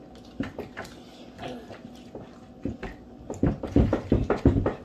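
Handling noises from hands and paper taco wrappers on the table: scattered light clicks and rustles, then a quick run of soft knocks in the last second and a half.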